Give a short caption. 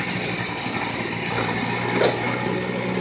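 Small motor scooter engines running while being ridden through town traffic.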